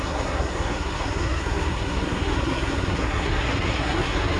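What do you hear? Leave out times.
Airbus A320-200 airliner's jet engines during the landing roll-out.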